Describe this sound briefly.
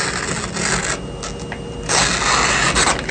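Knife blade slicing through a sheet of paper: a scratchy hiss in several passes.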